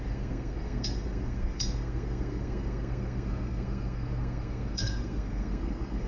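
Three light glass clinks: a pair about a second and a half and one and a half seconds in, then a louder one about four and a half seconds in. They come from the glass bottle of concentrated sulfuric acid being handled while a bottle-top dispenser sits on its neck, over a steady low hum.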